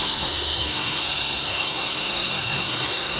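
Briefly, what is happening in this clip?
PROMAKER PRO-TP550KIT 550 W hammer drill, in plain drill mode at full speed, boring a wood bit through a pine block.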